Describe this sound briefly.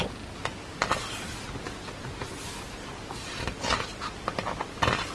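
Thick glossy pages of a photobook being turned by hand: faint paper rustles and swishes with a few light ticks as the pages lift and fall over.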